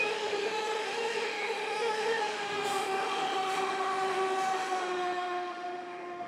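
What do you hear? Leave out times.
Coal train's hopper cars rolling past with a steady, high wheel squeal over the rumble of the wheels.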